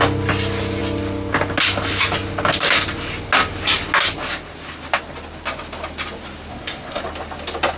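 Plastic rear housing of an LCD monitor being pressed back on, its snap-fit clips clicking into place: a few loud, sharp clicks about one and a half to three and a half seconds in, then lighter clicks and taps.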